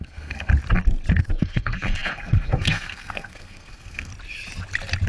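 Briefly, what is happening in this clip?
Gusty wind buffeting and water splashing against an action camera's microphone.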